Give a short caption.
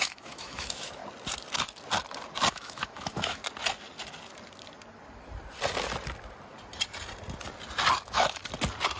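Stones and gravel clattering and knocking in a plastic classifier sieve and on a shovel.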